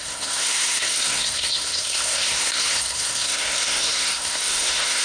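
Batter-coated baby potatoes sizzling as they shallow-fry in hot oil, a steady hiss with scattered small crackles, and a fork moving them about in the pan.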